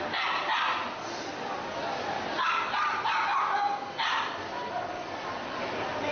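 Small dogs yapping in several short bursts, over the chatter of people talking.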